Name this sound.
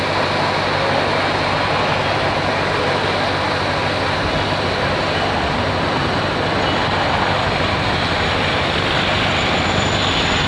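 helicopter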